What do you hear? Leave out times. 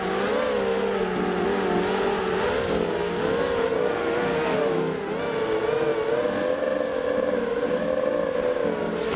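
The brushless motors of a Hive 210 FPV racing quadcopter whining in flight, heard from its onboard camera, the pitch rising and falling over and over as the throttle changes.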